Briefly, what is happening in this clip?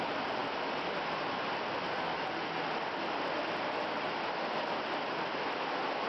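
Steady, loud background noise: an even hiss that holds the same level throughout, with no distinct events.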